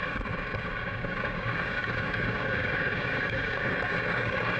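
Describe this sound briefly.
Can-Am Spyder three-wheeler's engine running at a steady pitch throughout.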